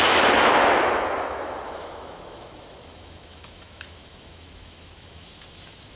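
A single muzzleloader shot, its report rolling out through the woods and fading away over about two to three seconds.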